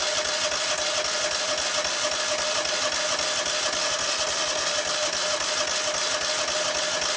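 Electric starter cranking the engine of a Cub Cadet HDS 2145 riding mower off a jump-starter pack: a steady whine with rapid even pulses, held for several seconds and cut off abruptly near the end. The engine is flooded with fuel and does not start.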